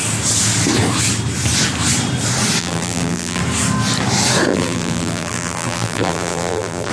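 Whiteboard eraser wiping across the board in quick repeated strokes, then a single thump about four and a half seconds in and a lighter knock a little later.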